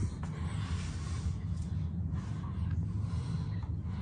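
A faint, steady low hum with light rustling and handling noise, and a few soft ticks.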